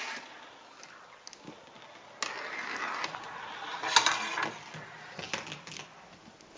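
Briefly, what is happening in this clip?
A marble rolling along plastic Hot Wheels track, a rushing rattle in a few runs.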